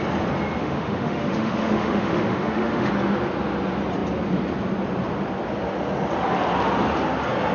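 Steady motor-vehicle noise: an even low hum with hiss that holds at the same level throughout.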